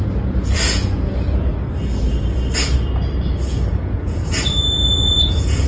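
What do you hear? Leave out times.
Short hisses of smoke-detector test aerosol sprayed from a tester cup onto a smoke detector, four or five brief bursts.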